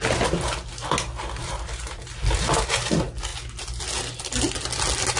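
Packaging crinkling as it is handled while an item is taken out of a box: a continuous rustle with several sharper crackles.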